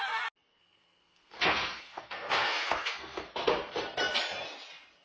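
Cat's claws scraping and scrabbling on a tabletop as it slides slowly off the edge, in irregular noisy bursts for a few seconds. A single sharp knock comes near the end.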